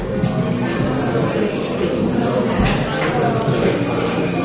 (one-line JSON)
{"title": "Czech Rep., Olomouc, Mariánská 4, St. Wencelas Restaurant", "date": "2011-02-10 17:00:00", "description": "the interior of St. Wencelas Restaurant", "latitude": "49.60", "longitude": "17.26", "altitude": "232", "timezone": "Europe/Prague"}